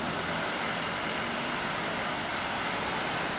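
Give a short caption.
Tour bus engine and tyre noise as the bus drives away, mixed with other passing road traffic.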